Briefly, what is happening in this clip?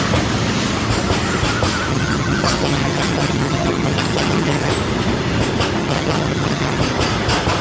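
Long freight train of covered goods wagons rolling past at speed, the wheels clicking in regular clusters as each bogie crosses the rail joints.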